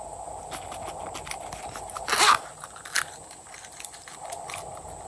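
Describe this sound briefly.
Soft handling of a squeezable plastic toy as it is tipped and squeezed to shake flower-shaped sequins onto glitter slime.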